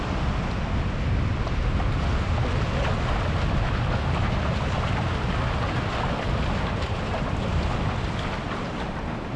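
Strong wind buffeting the microphone, with the steady wash of surf running up the beach underneath.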